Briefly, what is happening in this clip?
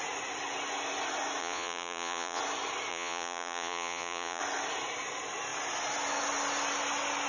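Handheld hair dryer blowing steadily on a dog's coat: a continuous rush of air over a constant motor hum.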